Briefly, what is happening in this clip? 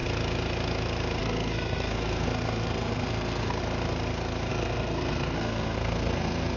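Engine of a wooden river boat running steadily under way, with a dense hum and rush.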